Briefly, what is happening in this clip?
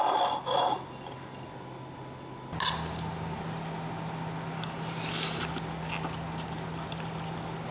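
A metal spoon clinking and scraping against a ceramic bowl while scooping rice and saucy beef, a few separate clinks over a steady low hum.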